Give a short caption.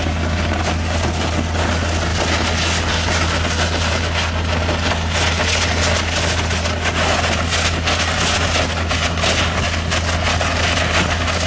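Aquajet Aqua Cutter 710V hydrodemolition robot's high-pressure water jet blasting away concrete from a quay wall: a loud, dense, crackling hiss that holds steady throughout, over a steady low engine hum.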